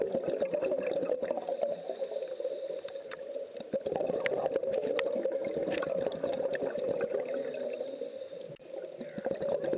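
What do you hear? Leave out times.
A scuba diver breathing through a regulator underwater.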